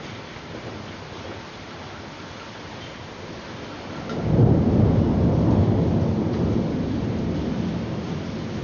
Afternoon thunderstorms
Zoom H2n MS+XY+ Spatial audio
Bade District, Taoyuan City, Taiwan